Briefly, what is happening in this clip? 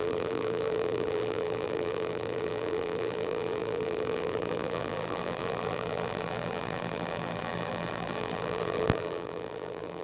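Unmarked Broan-style ceiling bathroom exhaust fan running: steady air noise with a steady mid-pitched motor hum.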